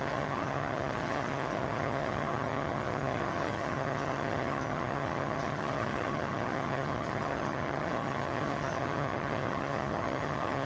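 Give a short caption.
Wire-drawing machine running steadily: a loud, unchanging machine noise with a constant thin whine through it.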